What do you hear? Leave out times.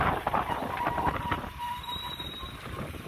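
A moving motor vehicle's engine running, with road and wind noise, heard from on board.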